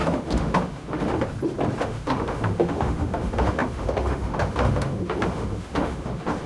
Wieliczka, Poland - Salt Mine Vertigo